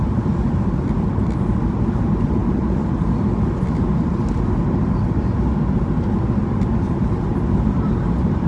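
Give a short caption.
Boeing 737-800 cabin noise at a window seat on final approach: a steady low rumble of airflow and the CFM56 engines, with a faint steady whine.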